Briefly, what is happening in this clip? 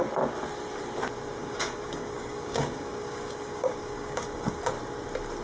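Metal kitchenware clicking and knocking.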